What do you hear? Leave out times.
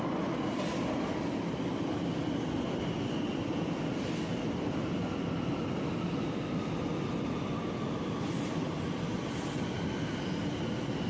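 Z 50000 Francilien electric train braking into an underground station. There is a steady rumble of wheels on rail, and the traction motors give a whine that falls in pitch as the train slows.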